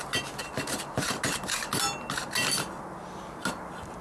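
Klein-Kurve combination pliers' nose being twisted inside the cut end of one-inch steel EMT conduit to ream it: irregular sharp metal-on-metal clicks and scrapes, about six of them.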